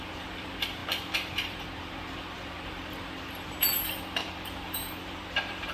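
Small metallic clicks and taps of screws being turned by hand into a pedestal fan's base plate: a few about half a second in and a sharper cluster about three and a half seconds in, over a steady low hum.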